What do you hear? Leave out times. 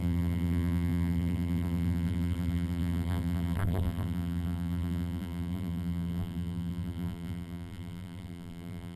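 A float plane's engine and propeller droning steadily, heard inside the cabin during a low approach and landing on water.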